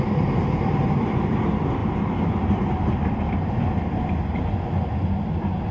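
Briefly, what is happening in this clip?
Long articulated tram rolling past on its rails and pulling away along the terminal loop: a steady rumble that slowly grows fainter.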